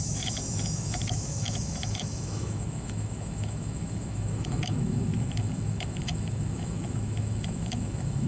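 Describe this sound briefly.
Small sharp metallic clicks and taps, irregular and scattered, as a steel socket-head cap screw is handled and turned into the barrel-mounting block of a stainless steel rifle receiver.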